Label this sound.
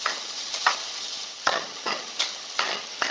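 stir-frying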